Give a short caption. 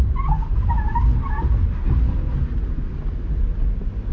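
Jeep Wrangler JL Rubicon's engine and drivetrain pulling under load at crawling speed up a steep rock climb, a steady low rumble heard from inside the cabin.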